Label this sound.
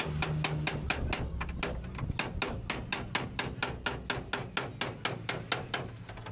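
hammer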